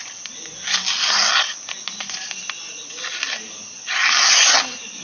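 High-carbon Alabama Damascus knife blade slicing through a sheet of paper in two cutting strokes, a short one about a second in and a louder one about four seconds in, with a few small clicks of handling between; a sharpness test of the edge.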